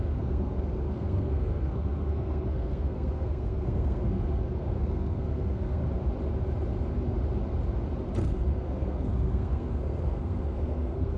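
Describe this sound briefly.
A car cruising at freeway speed: steady tyre and road noise with a deep, even rumble.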